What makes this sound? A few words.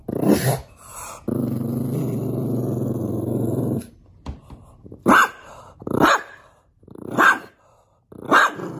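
dog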